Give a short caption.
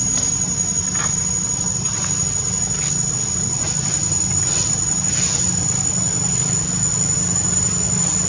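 Outdoor ambience: a steady low hum.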